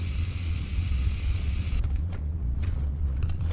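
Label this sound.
TV static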